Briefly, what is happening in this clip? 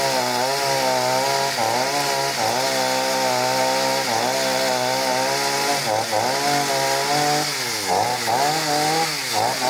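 Stihl MS 250 two-stroke chainsaw cutting a fallen tree trunk at high revs, its engine pitch repeatedly dipping and recovering as the chain bites into the wood.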